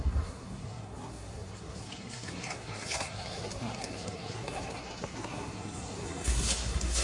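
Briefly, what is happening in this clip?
Red wine poured from a glass decanter into a wine glass.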